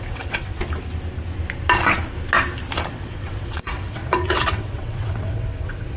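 Ladle stirring curry in an earthenware clay pot: a few faint clinks and scrapes of the ladle against the pot, the loudest about two and a half seconds in, over a low steady hum.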